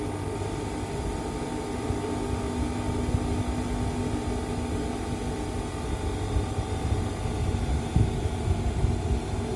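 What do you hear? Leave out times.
Homemade 220 V disc sander, a 20 cm sanding disc driven by an electric motor, running steadily with nothing against the disc.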